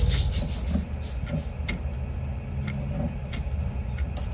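Irregular light clicks and ticks of 3D-printer filament being tugged back and forth through the tubes of a filament buffer, over a low background rumble.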